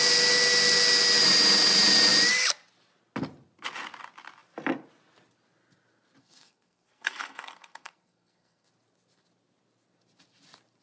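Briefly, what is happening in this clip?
Cordless drill running in several separate runs, boring angled holes and driving bronze screws through a 3/8-inch marine plywood boat bottom into the chine; some runs are steady, one stutters on and off. Between the runs come scattered clicks and a few sharp knocks of tools and screws being handled.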